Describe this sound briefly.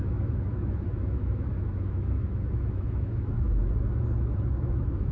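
Car being driven, a steady low rumble of road and engine noise with an occasional light bump.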